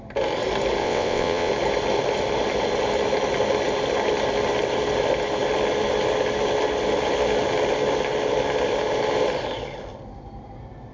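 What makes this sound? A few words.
food chopper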